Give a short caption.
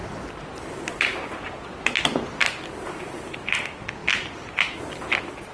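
Corrugated plastic split conduit clicking and crackling as cables are pushed into it by hand: a string of short, sharp clicks at uneven intervals, with quiet handling noise between them.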